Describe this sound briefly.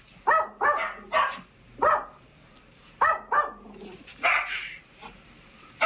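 A dog barking over and over, short sharp barks in uneven runs with brief gaps between them.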